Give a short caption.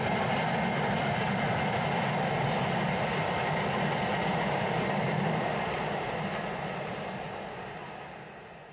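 Loaded freight wagons of a long train, flat wagons carrying steel coils, running past on the rails, with a thin steady high tone over the wheel noise.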